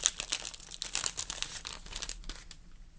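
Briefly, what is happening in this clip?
Paper and card crinkling and rustling in the hands, with small crackles and tearing sounds, as die-cut pieces are pulled free of their sheet.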